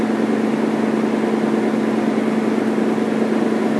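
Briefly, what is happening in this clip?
Steady machine hum with a strong low tone and fainter overtones, unchanging throughout.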